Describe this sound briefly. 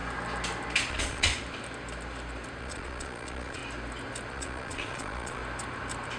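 Nursing kittens suckling and shifting against their mother: faint scattered clicks and smacks.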